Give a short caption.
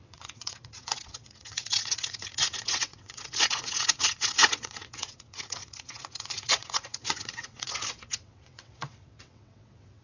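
Foil wrappers of Topps baseball card packs being torn open and crinkled by hand.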